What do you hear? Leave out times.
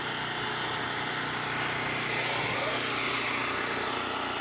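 Small petrol engine of a portable water pump running steadily, growing louder as it is approached.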